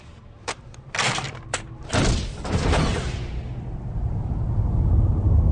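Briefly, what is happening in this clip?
A few sharp metallic clicks from a gun-rack clamp.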